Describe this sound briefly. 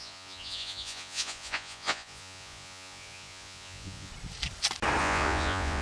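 Small birds chirping in short repeated phrases.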